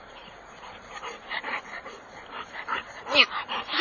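Yellow Labrador retriever making a run of short, quick sounds, then two short whines near the end, the second louder.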